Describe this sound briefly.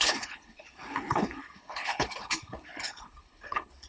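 Scattered, irregular clicks and short scrapes of a climber's hands, shoes and gear against granite while climbing.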